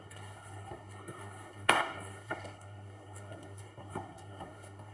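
Hands kneading a chickpea-flour and paneer dough in a stainless steel bowl, with scattered knocks and clinks of the steel bowl, the loudest about two seconds in.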